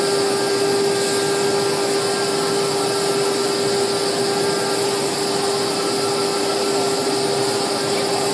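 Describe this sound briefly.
CNC router spindle running with a steady high whine as its small pointed bit cuts grooves in a plastic sheet, over a steady hiss of cutting noise.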